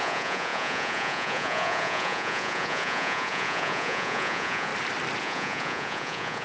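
Audience applauding steadily, easing off slightly near the end.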